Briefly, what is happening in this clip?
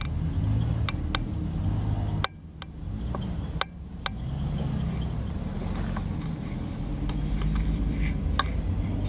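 Off-road Jeep engine running at crawling speed over rocks, with frequent sharp clunks and knocks from the tires and suspension on the rock.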